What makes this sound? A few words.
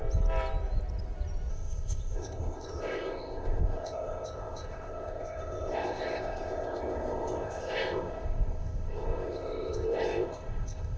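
train horn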